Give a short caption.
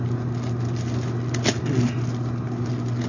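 Clear plastic packaging crinkling and rustling as a plush bear is pulled out of its bag, over a steady low hum.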